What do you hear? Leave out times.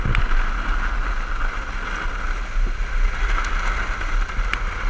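Downhill longboard's wheels rolling fast over rough, cracked asphalt, a steady rumble with wind rush, swelling into several louder bursts of rumble.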